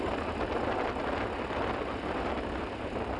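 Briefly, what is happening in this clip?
Motorcycle running on the road, heard from the pillion seat: a steady low engine hum under rushing noise.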